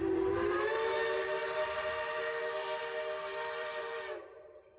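Steam locomotive whistle on Baldwin 0-6-0 No. 58 giving one long blast of several notes sounding together as a chime. It slides up a little in pitch as it opens, holds steady, and cuts off after about four seconds.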